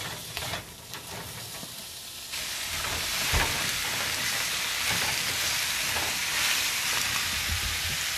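Raw cubes of beef stew meat searing in a hot skillet. The frying sizzle gets much louder about two seconds in, as the meat goes into the pan, and then holds steady, with a few clicks of tongs turning the pieces.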